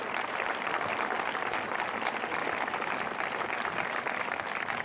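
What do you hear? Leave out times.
A large crowd clapping in a standing ovation: dense, steady applause.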